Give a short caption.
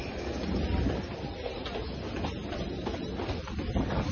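Underground station ambience heard through a phone microphone.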